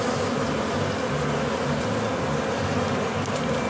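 Honey bees from a strong colony buzzing steadily around an opened hive, many wingbeats blending into one continuous hum.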